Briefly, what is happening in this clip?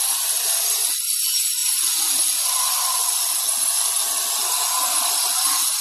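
Handheld electric stone cutter with a water-fed blade cutting through a black granite slab: a steady high grinding whine.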